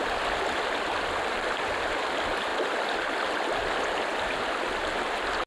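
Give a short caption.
Shallow mountain stream rushing over rocks and stones, a steady flow of water.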